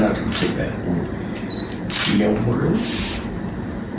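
Men's voices in quiet conversation, faint and indistinct, with a couple of short hissing sounds about two and three seconds in.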